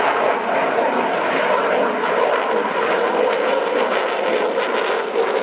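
Eurofighter Typhoon's twin Eurojet EJ200 turbofan engines: loud, steady jet noise as the fighter flies a banking display turn.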